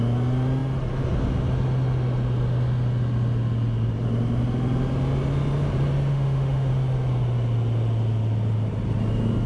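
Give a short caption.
Kawasaki Z1000SX's inline-four engine running at steady cruising revs, its note rising and falling gently a few times as the throttle changes, over constant wind and road noise.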